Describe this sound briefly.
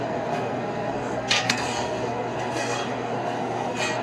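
A perforated metal slotted spoon knocking and scraping against a stainless steel frying pan while fried murukku are scooped out of the hot fat.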